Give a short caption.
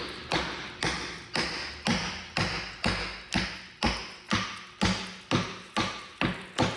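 Hammer blows on a wooden block held against a Caterpillar 3406E's brake oil cooler, knocking the stuck cooler loose.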